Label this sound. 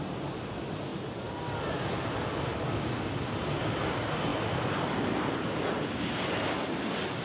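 jet engine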